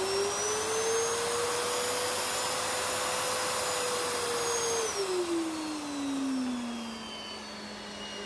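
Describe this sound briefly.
Samsung Easy bagged canister vacuum cleaner running at low power. As the power dial is turned up.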